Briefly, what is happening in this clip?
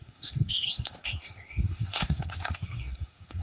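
Small birds chirping in the trees: short, quick chirps and whistled glides scattered throughout, over repeated low rumbling buffets on the microphone.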